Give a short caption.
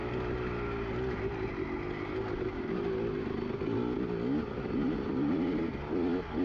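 Two-stroke motorcycle engine running hard while being ridden, its pitch rising and falling over and over as the throttle is worked on and off.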